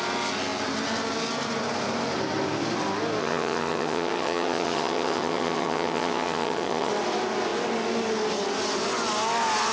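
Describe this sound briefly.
Several midget race car engines running at racing speed. Their overlapping tones keep rising and falling as the cars accelerate out of the corners and lift into them, with louder rising sweeps as cars pass close.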